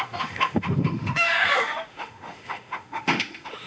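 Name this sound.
chicken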